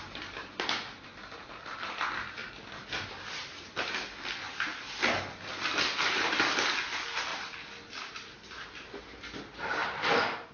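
A sheet of paper rustling and scraping as it is pressed and rubbed over wet spray paint on a board, in uneven bursts, the longest about five to seven seconds in and a short loud one near the end.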